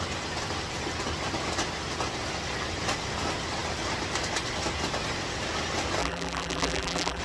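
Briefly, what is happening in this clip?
Heavy rain falling steadily on the roof overhead: a constant hiss dotted with a dense patter of drops.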